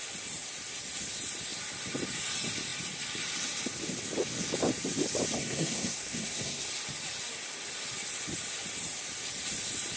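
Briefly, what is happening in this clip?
Steam locomotive 5917, a New South Wales D59 class 2-8-2, hissing steam steadily while standing.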